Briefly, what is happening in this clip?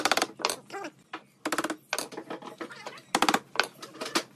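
Wooden mallet tapping wooden diamond-shaped pieces down into a glued cube-pattern parquetry panel: wood-on-wood knocks in about ten bursts of quick strikes, with short pauses between.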